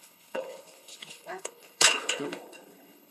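A toddler's short vocal sounds, one rising in pitch, with a sharp knock about half a second in, then a spoken 'Nope.'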